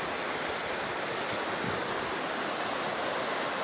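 Steady rush of whitewater from the creek and waterfall in the rock gorge below the trestle, an even wash of water noise.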